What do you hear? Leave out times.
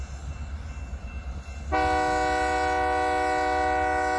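Great Lakes Central Railroad diesel locomotive horn sounding a chord in the grade-crossing signal: long, long, short, long.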